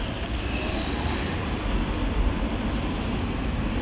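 Steady outdoor background noise dominated by a low rumble, with no distinct events.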